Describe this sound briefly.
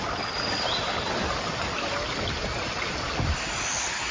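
Mountain stream running steadily over rocks.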